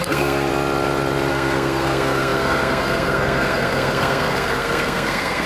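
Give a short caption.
A pickup truck's engine idles steadily throughout.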